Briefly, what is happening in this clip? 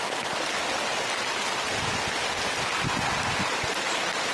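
Steady rain falling, an even hiss, with a few sharp taps scattered through it.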